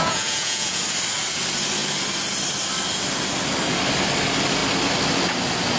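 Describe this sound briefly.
A loud, steady hiss of compressed air from a Mercedes-Benz OH 1526 tour bus's pneumatic system.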